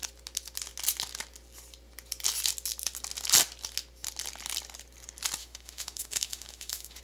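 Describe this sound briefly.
Foil wrapper of a Digimon Card Game booster pack crinkling and tearing as it is opened by hand: a run of irregular crackles.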